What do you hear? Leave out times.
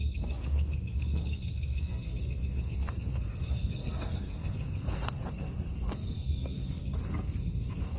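Night insects, crickets among them, calling without pause.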